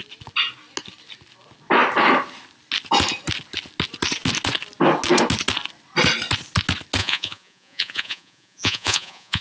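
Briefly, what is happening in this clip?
Typing on a computer keyboard: irregular bursts of sharp keystroke clicks with short pauses between them.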